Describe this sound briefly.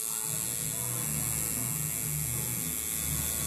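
Coil tattoo machine buzzing as it works the needle into skin: a steady low electric buzz whose strength wavers.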